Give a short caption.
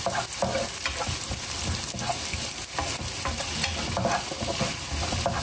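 Minced garlic sizzling in hot oil in a nonstick wok, with a wooden spatula scraping and tapping against the pan in frequent short strokes as it is stirred.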